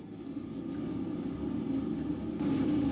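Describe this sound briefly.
Gas wok burner running at a high flame, a steady low rushing rumble.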